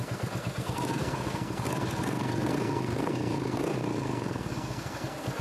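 Motorcycle engine running with a loud, rapid, even exhaust beat.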